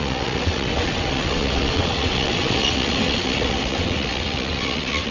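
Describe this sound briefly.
Hiroden 700-series streetcar passing close by on street track, its steel wheels running on the rails with a steady low rumble.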